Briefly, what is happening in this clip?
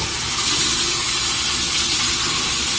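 Bathroom sink faucet running steadily, the stream splashing over a silicone body scrubber and hands as it is rinsed and into the basin.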